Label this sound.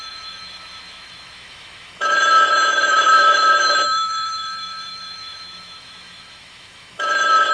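telephone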